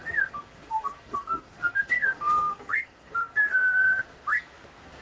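African grey parrot whistling a tune of short, clear notes, with two quick rising whistles and one longer held note near the end.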